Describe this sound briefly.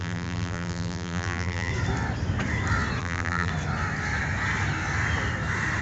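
Crows cawing over and over, many at once, with other birds calling around them.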